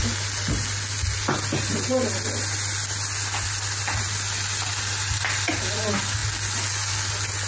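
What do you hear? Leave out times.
Chickpeas and vegetables sizzling steadily in a frying pan on a gas hob.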